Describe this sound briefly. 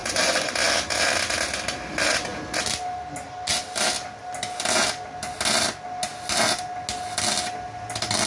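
MIG welder arc crackling on sheet steel as a repair panel is welded onto a car's front chassis.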